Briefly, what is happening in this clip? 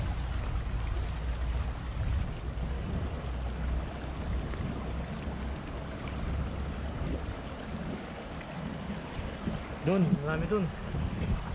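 Shallow river water rushing over rocks in a steady wash.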